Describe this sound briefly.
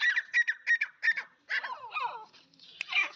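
Grey francolins calling.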